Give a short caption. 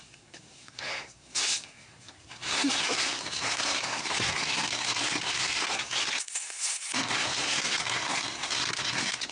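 Packing paper rustling as a sheet is handled, with a few sharp crinkles.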